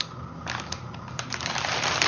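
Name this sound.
plastic wrapper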